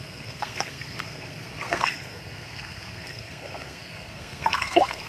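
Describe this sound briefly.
Bare feet wading through shallow muddy water.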